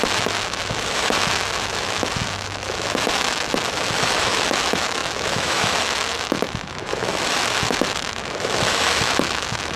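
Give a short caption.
Fireworks display.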